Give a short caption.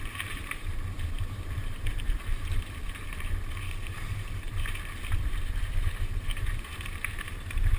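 Mountain bike rolling over a dirt woodland trail, heard from a camera mounted on the bike: a steady low rumble of the tyres and frame vibration with wind on the microphone and scattered small knocks.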